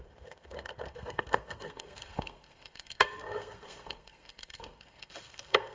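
Metal pizza-cutter wheel rolling through a crisp baked crust and scraping on a pizza stone: crackling and scraping, with a few sharp clicks.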